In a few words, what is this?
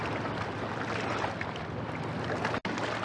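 river waves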